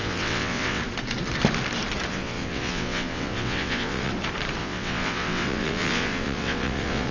Kunsthistorisches Museum, Wien - parket, first floor, left wing